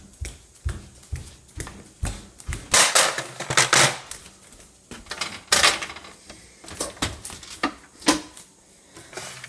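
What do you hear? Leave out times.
Irregular knocks, clicks and clattering of objects being handled and set down.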